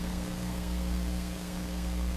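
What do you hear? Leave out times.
Steady electrical hum with hiss.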